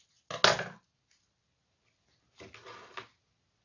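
Scissors snip through jute twine with a sharp cut at the start. A louder clatter follows about half a second in, and a softer rustle of handling comes near three seconds.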